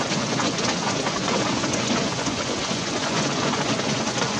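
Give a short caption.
Light rain falling steadily on pine trees and a forest floor of fallen pine needles: a constant even hiss with many small drop hits scattered through it.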